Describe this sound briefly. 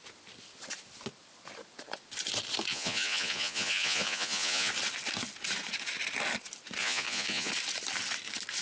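Kraft padded paper mailer being handled: crinkling and tearing paper sounds as its flap is folded and pressed shut by hand.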